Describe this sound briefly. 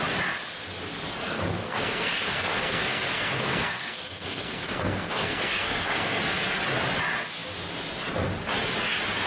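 Automatic woven-bag packing machine running.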